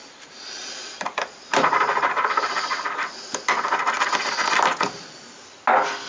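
Small steel RB25DET oil squirter banjo bolt rattling and scraping between the fingers as its spring-loaded check valve is pumped to push oil through it. There are two stretches of this, each about a second and a half long, then a single sharp metallic clink about five and a half seconds in.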